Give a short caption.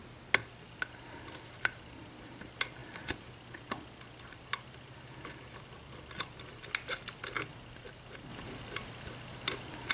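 Irregular small metallic clicks of a hook pick lifting the spool, mushroom and serrated pins of a Sargent six-pin cylinder held under tension, with pins clicking as they set into a false set.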